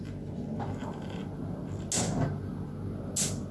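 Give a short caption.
A few household knocks over a low background.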